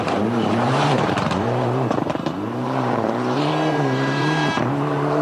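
Mitsubishi Lancer Evolution rally car's turbocharged four-cylinder engine revving hard at speed, its pitch repeatedly rising and dipping with throttle lifts and gear changes through a corner, with a few sharp cracks in the first half.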